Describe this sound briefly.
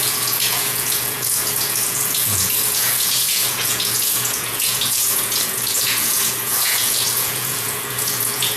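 Handheld shower head spraying water at low pressure, held close against a Siberian Husky's wet coat, with a continuous flickering hiss of water running through the fur and splashing onto a tiled floor. A faint steady low hum runs underneath.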